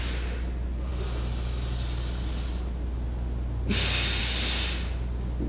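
A martial artist's forceful hissing breaths during a slow kung fu form: three long exhalations, the loudest about four seconds in and lasting about a second. A steady low mains hum runs underneath.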